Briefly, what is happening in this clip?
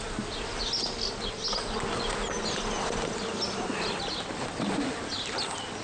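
Honeybees buzzing around an opened hive, a steady hum, with a few light knocks of wooden hive frames being handled.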